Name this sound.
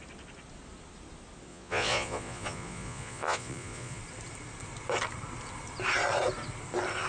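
spoon stirring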